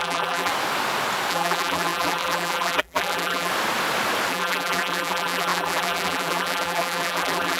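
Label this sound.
waterfall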